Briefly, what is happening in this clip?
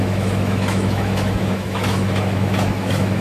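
Short plastic clicks and knocks as a CRT TV's neck board is worked loose from the picture tube's socket, about eight or nine of them at uneven intervals, over a steady low hum.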